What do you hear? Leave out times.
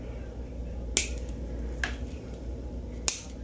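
Steel toenail nippers cutting a thick, fungus-thickened toenail: about nine sharp snaps at uneven intervals as the jaws clip through the nail, piece by piece.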